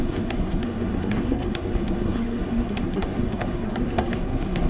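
Stylus tapping and scratching on a pen tablet during handwriting: faint, irregular ticks, several a second, over a steady low hum.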